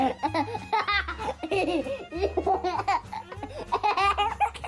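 Toddler laughing hard in rapid, repeated bursts of high-pitched giggles.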